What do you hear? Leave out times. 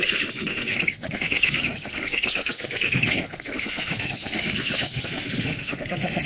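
Many birds calling at once in a dense, continuous chatter that swells and dips in loudness.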